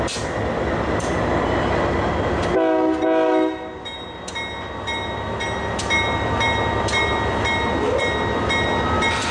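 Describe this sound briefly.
Union Pacific GE AC44CW diesel-electric locomotive running hard to restart a stalled heavy freight train on a grade.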